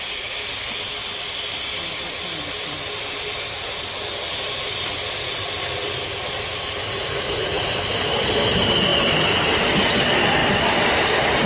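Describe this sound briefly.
Steam locomotive hissing steadily, steam blowing from its cylinder drain cocks.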